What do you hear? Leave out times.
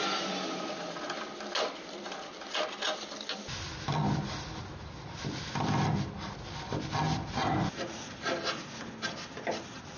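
Sharp bench chisel paring a mitre face on a wooden block, slicing off curled shavings.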